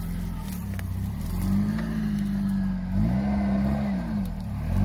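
Off-road 4x4's engine running steadily, then revved up and back down about three times from about two seconds in as the vehicle is worked through ruts.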